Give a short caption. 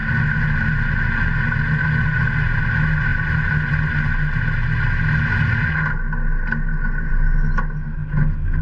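Modified race car's engine heard from the in-car camera, running steadily on track.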